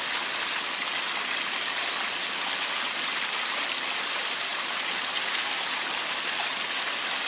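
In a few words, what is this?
stream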